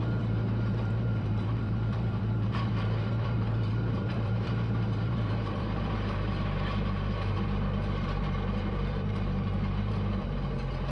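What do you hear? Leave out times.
Tractor engine running steadily while pulling a ring roller across a field.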